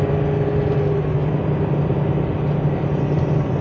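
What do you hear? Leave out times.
Engine and road noise of a Coachmen Leprechaun Class C motorhome under way, heard inside the cab as a steady low rumble.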